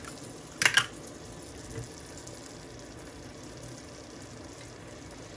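Vegetable stew of potatoes and aubergine in tomato sauce simmering softly in a frying pan. A sharp double knock about half a second in, and a small tap a second later.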